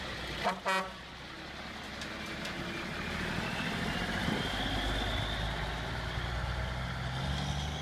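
Custom 1996 International big rig with a Cummins 855 diesel: two short horn blasts about half a second in, then the diesel engine running as the truck pulls away, with a whine rising in pitch over it, fading out near the end.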